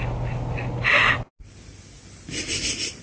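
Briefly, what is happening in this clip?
A Jack Russell terrier breathing hard and snuffling in irregular puffs, with scuffs, as it wriggles on its back on a tile floor.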